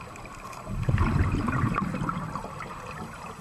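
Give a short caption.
Scuba regulator breathing underwater.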